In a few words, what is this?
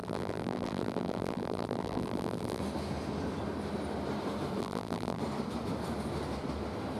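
freight train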